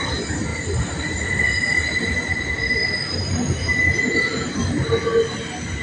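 New York City subway 4 train running, its steel wheels squealing on the rails over a steady low rumble. The thin high squeal swells and fades twice.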